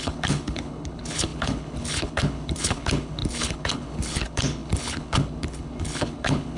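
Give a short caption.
Pokémon trading cards being flicked through by hand, one card slid off the stack at a time.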